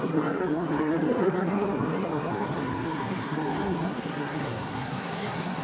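Steady low rumbling background noise without distinct events, easing slightly a little past the middle.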